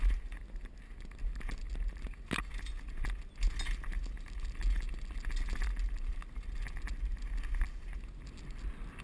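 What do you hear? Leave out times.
A mountain bike riding down a dirt forest trail: tyres running over dirt and stones and the bike rattling, with low rumble on the action camera's microphone.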